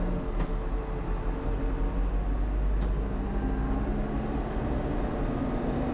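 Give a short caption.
Backhoe loader's diesel engine running steadily as heard from inside the cab while the machine drives, its pitch shifting a little with speed.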